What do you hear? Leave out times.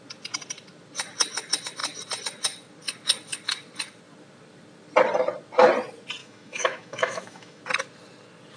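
Small metal parts of a motorcycle handlebar end weight being handled: quick metallic clicks and ticks.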